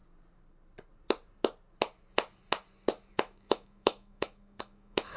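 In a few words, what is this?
clapping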